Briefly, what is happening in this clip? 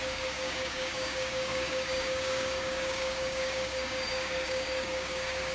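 Pet grooming hose dryer (blower) running steadily while drying a dog's wet coat: a constant whine over a rush of air.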